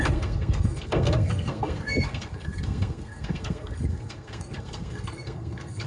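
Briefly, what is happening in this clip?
Hand-cranked cable winch of a small pontoon ferry being worked to pull the ferry across the river, with a regular clicking from the winch and occasional louder clunks.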